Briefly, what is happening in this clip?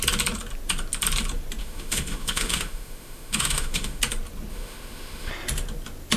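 Typing on a computer keyboard: several quick bursts of keystrokes with short pauses between them.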